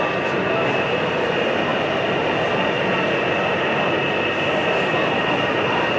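HO-scale model diesel locomotives running on a layout: a steady rail rumble with a constant high whine that holds throughout, over a hall's background chatter.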